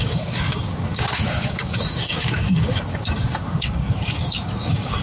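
Soft eating sounds: chewing with scattered light clicks and rustles as fries are handled from a cardboard fry carton, over a faint low steady hum.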